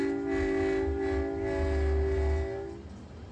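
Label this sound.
air horn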